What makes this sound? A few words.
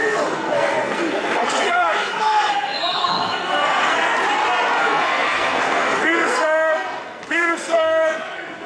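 buzzer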